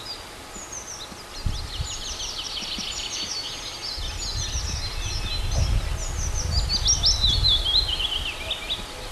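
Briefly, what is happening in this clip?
Several small songbirds singing in the background, with repeated high chirps and fast trills, over a low wind rumble on the microphone.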